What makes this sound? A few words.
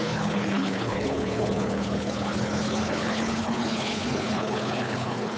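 race car engine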